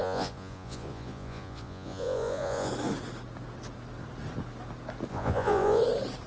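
Small dog making short, breathy, whiny nasal noises three times, each about a second long, with a pizza crust held in its mouth while it hunts for a place to stash it.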